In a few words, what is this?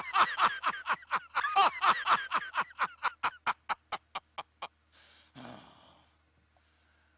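laughter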